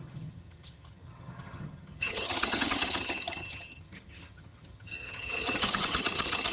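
Sewing machine stitching a rolled hem through a hemmer foot. It runs in two short bursts of rapid needle strokes with a steady high whine, starting about two seconds in and again about five seconds in.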